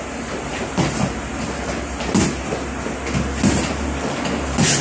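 Boxing gloves landing punches on a sparring partner's padded gloves and headgear: a few separate smacks over a couple of seconds, ending in a quick double that is the loudest.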